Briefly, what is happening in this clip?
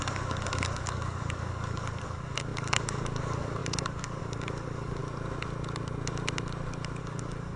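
Honda CB150 Invicta's single-cylinder four-stroke engine running while riding, a steady low hum that changes pitch a couple of times.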